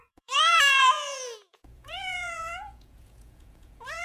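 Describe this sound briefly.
Domestic cats meowing.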